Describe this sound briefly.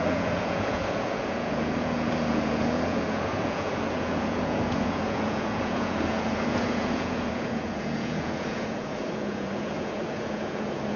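Diesel engine of a loaded forestry forwarder running as the machine works over rough forest ground, its pitch rising and falling with the throttle.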